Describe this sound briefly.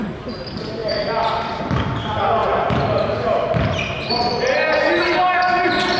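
Indoor basketball game in a large sports hall: the ball bouncing on the wooden court and players' voices calling out, echoing.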